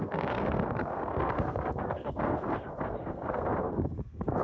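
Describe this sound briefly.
Wind buffeting the microphone.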